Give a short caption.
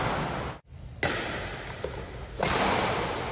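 Badminton rackets striking a shuttlecock in a rally.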